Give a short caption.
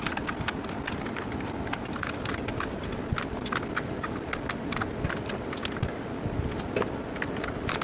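Plastic keycaps clicking and tapping as round typewriter-style caps are picked up and pressed onto a mechanical keyboard's switch stems.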